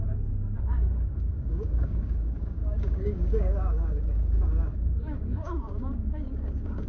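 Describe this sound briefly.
Double-decker bus running through city traffic, heard from inside on the top deck.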